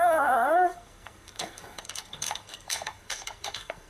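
A baby whining in a fussy mood, one wavering, high whimper lasting about a second and a half, which his mother takes for frustration at wanting to do things he can't yet manage. After it come a scatter of light clicks and taps.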